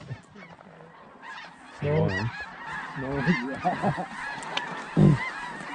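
A flock of geese honking as they fly over, many faint calls overlapping with a few louder honks scattered through.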